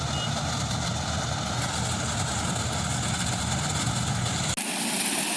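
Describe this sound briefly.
Mini combine harvester engine running steadily under load while it harvests a crop.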